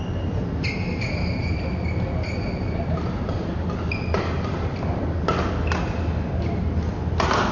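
Court shoes squeaking on a badminton court mat: several short high pitched squeals in the first half, then a few sharp knocks, the loudest near the end.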